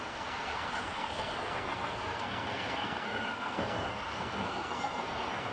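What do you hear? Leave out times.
Swiss Re 10/10 freight train, an Re 420 and an Re 620 electric locomotive working together, passing close by with a long intermodal train of container and trailer wagons.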